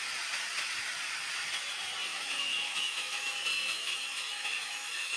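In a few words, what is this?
angle grinder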